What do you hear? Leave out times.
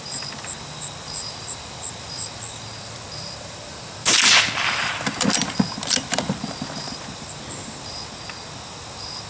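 Marlin Model 25 bolt-action rifle firing .22 LR match rounds.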